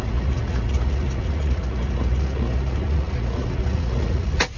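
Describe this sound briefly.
Kenworth semi truck's diesel engine running as the truck rolls slowly, heard from inside the cab as a steady low rumble with a faint engine tone that falls slowly in pitch a couple of times.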